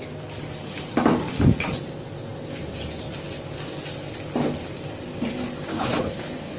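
Cauliflower pakoras frying in hot oil in a kadai, a steady sizzle, with a few knocks and scrapes of a slotted spoon against the pan as they are lifted out.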